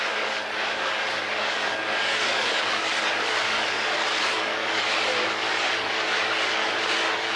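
Outboard motor of a coaching launch running steadily at speed, with a steady rushing noise over it.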